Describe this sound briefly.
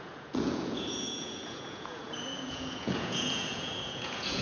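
Table tennis ball clicking sharply off bats and table now and then, with several short high squeaks of sports shoes on the hall floor.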